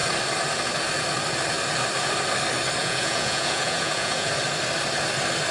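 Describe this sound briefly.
Bernzomatic propylene hand torch burning with a steady, unbroken hiss as its flame heats a small padlock in a vise to melt out the brass core.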